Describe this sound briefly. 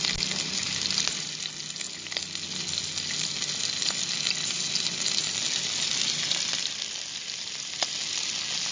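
Slices of beef tongue sizzling on a griddle plate over a wood fire: a steady frying hiss with occasional sharp pops.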